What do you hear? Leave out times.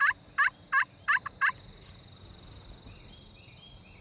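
Turkey yelps.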